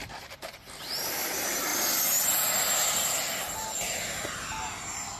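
The electric ducted fan of an FMS F-86 Sabre 80mm RC jet spools up: a loud rush with a whine that rises steeply, then settles into a high steady whine as the jet climbs out from a touch-and-go. The rush eases off toward the end, and short beeps sound about once a second from about three and a half seconds in.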